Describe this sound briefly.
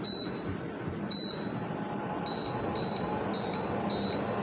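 Miyako induction cooktop's touch panel beeping as its power setting is stepped down from 2000 to 1200.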